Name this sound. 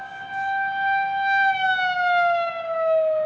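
warning siren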